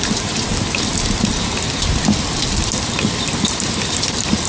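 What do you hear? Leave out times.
Steady rain falling. Many single drops hit a hard surface close by, giving dense sharp ticks and splats over an even hiss.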